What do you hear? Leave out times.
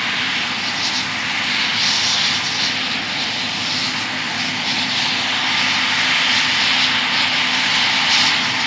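John Deere S680 track combine running as it harvests soybeans: a steady engine drone with a constant low hum under a thick rushing hiss from the header and threshing.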